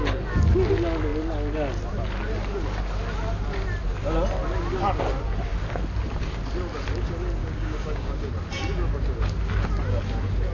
parking lot next to the temple, Hamm, Germany - Strolling the festival bazar
Strolling among the stalls of the bazar. Still a lot of setting up going on in and around the stalls. Sounds of the bazar are mixing with the sounds of ongoing prayers and offerings from inside the temple. Day before the main temple fest.
Nordrhein-Westfalen, Deutschland, 25 June 2022, 18:15